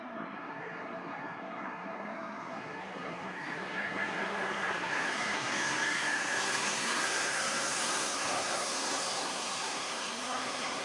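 Airbus A320-214's CFM56-5B turbofan engines on final approach, passing low overhead: the jet noise grows louder from about three and a half seconds in, and the engine whine drops in pitch as the airliner passes and moves away.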